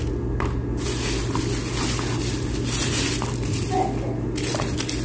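Tissue paper rustling and crinkling as it is handled and pulled out of a box, a continuous papery rustle throughout.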